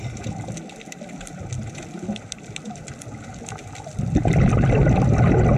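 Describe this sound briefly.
Scuba diver breathing through a regulator underwater: a short hissing inhale.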